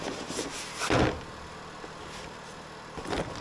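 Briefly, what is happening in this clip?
Short knocks and rattles of plastic bins and scrap being handled.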